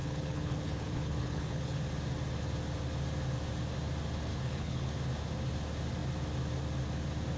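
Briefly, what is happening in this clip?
Steady cabin drone of a light high-wing aircraft in flight: the piston engine and propeller's low hum under a constant rush of airflow, heard from inside the cabin.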